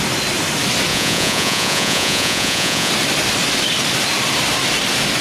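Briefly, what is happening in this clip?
Steady outdoor background hiss, with a few faint, short high chirps.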